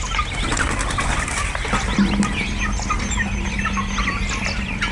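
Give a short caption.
A flock of free-range chickens clucking continuously as they feed, many short overlapping calls.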